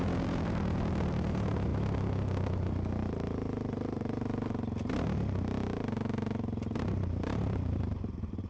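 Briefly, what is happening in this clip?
Dirt bike engine slowing off the throttle, its revs falling.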